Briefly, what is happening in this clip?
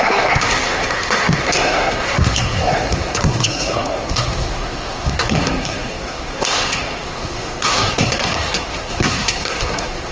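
Badminton rally on an indoor court: sharp cracks of rackets striking the shuttlecock and thuds of footfalls.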